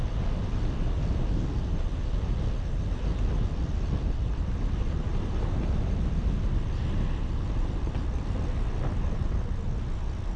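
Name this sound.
traffic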